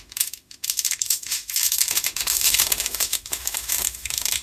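Hands struggling to open a small charm's packaging. Dense, rapid crackling and rustling starts about a second in and keeps on.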